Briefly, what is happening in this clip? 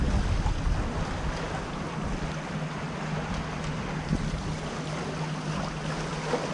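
Wind buffeting the microphone and water rushing past the hull of a Corsair F-27 trimaran sailing under spinnaker.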